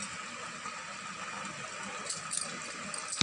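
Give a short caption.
A pot of prawn biryani cooking on a low flame.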